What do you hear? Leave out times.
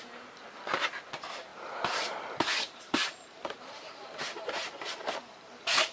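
Hands rubbing and brushing over a foam-board model jet airframe: a string of irregular short scuffs and light taps.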